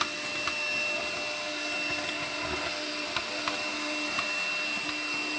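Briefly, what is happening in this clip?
Makita BCL180 18 V cordless stick vacuum, run with its filter and filter housing removed, starts up with a steady motor whine and sucks up foam Nerf darts with scattered clicks. The pitch dips and recovers a few times later on.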